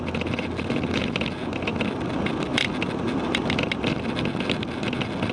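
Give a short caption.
A Mk6 Volkswagen GTI's turbocharged 2.0-litre four-cylinder engine running as the car drives on track, heard from inside the cabin along with steady road and wind noise. Scattered sharp clicks and knocks run throughout.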